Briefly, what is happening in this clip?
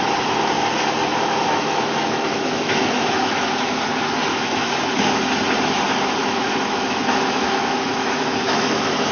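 Hydraulic chopped-hay bagging baler running: a steady machine hum with a few constant tones over a wide hiss, from its electric motor and hydraulic pump.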